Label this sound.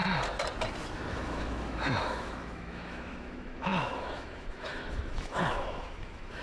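breathing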